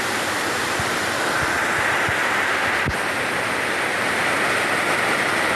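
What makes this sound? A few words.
rain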